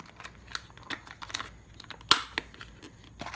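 A small clear plastic lidded container being handled and turned over, with light clicks and rattles from its lid and the frag plugs inside. One sharper click comes a little over two seconds in.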